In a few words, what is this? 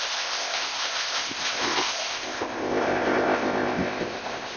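snowboard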